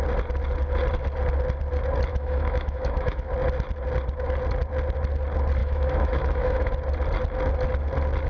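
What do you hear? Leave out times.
Wind rumbling steadily over a bike-mounted GoPro microphone while cycling, with a steady hum from the moving bicycle above it.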